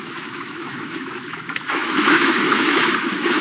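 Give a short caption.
African elephant wading through a shallow waterhole.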